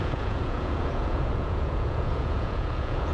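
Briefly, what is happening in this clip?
A motor scooter on the move: steady wind rumble on the microphone over the scooter's small engine running evenly, with road noise.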